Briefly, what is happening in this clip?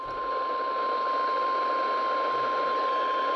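A RadioShack weather radio sounding a severe thunderstorm warning alert through its speaker.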